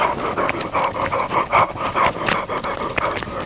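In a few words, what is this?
panting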